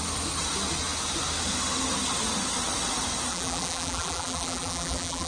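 Plant-based burger patties sizzling on the hot grate of an electric infrared grill, a steady hiss as they start to cook, with a brief bump at the start as the second patty is laid down.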